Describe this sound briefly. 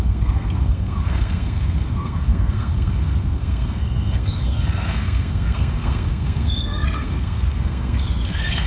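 Gulls calling: scattered short cries.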